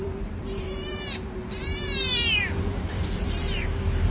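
Kitten mewing three times, short high-pitched calls that each slide down in pitch, about a second apart; the third is fainter.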